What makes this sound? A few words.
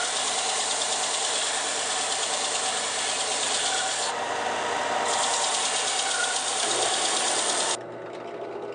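drill press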